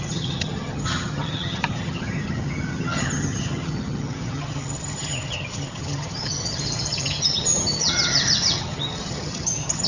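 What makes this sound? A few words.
bird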